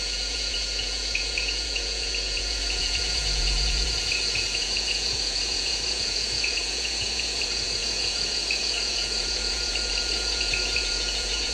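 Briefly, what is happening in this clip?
Night chorus of crickets.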